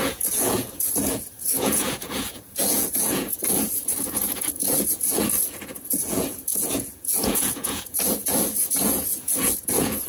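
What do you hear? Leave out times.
Hands rubbing and mixing dry brown-rice koji with coarse salt in a stainless steel pot: a continuous dry, grainy rustling and crackling of the grains.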